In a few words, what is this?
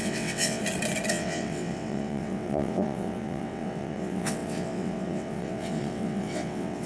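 paper slips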